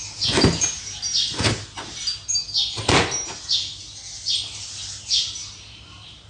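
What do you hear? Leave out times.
Kitchen knife slicing a tomato on a plastic cutting board.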